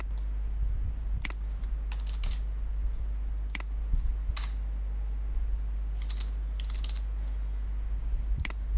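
Computer keyboard being typed on: scattered, irregular key clicks, some single and some in quick little runs, over a steady low hum.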